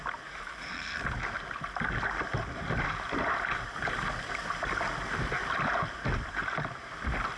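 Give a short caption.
Whitewater rapids rushing past a canoe hull.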